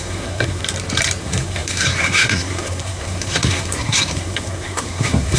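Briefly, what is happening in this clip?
Irregular small clicks and scrapes of screws being started and driven with a screwdriver to fit an RC car chassis's rear body mount.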